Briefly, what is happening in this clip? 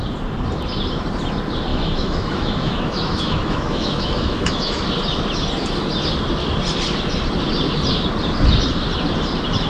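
Small birds chirping over and over in quick short notes, over steady outdoor background noise.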